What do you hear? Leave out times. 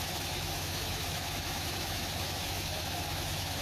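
The engine driving the sand dredger and water pump runs at a steady speed, a constant low hum. Over it lies the hiss of a high-pressure water jet blasting sand into slurry.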